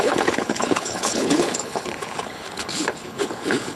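Nylon webbing strap being handled and pulled through D-rings and a plastic buckle on a motorcycle saddlebag: scattered light clicks and rustles.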